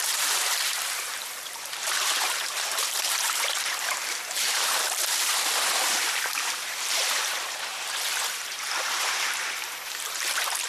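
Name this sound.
river water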